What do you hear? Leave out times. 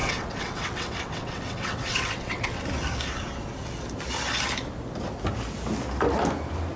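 A hand tool scraping and filing along the aluminium bottom track of a sliding glass door, in irregular strokes, to smooth out the rough, worn section that makes the door drag.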